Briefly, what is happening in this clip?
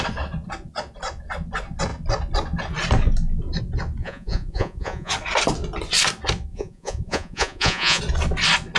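Edges of a paper card being inked.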